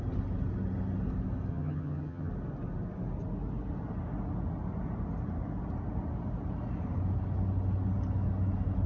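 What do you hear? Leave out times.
Car driving, heard from inside the cabin.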